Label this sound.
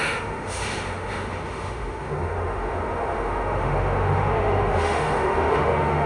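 breathing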